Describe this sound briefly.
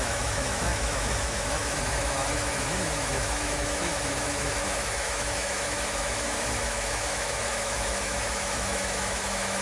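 Steady jet engine and airflow noise inside a B-52 bomber's cabin in flight: an even rushing drone with a faint constant hum, unchanging throughout.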